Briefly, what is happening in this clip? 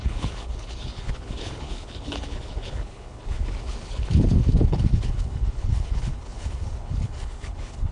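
Low wind rumble on the microphone with scattered knocks, rubbing and a sharp click from handling, as a paper towel is worked around an outboard engine's open spark plug hole.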